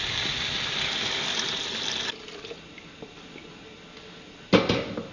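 Coconut milk poured from a stainless steel bowl into a hot wok of fried spice paste, a steady pouring hiss that stops abruptly about two seconds in. A single sharp clank near the end.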